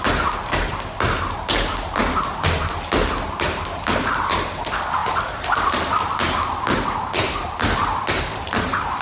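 Skipping rope hitting the floor at a steady rhythm, about two sharp taps a second, with the skipper's feet landing between scissor-kick jumps.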